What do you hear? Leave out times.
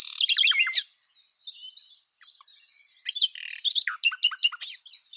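Nightingale singing.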